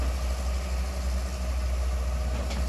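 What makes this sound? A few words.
excavator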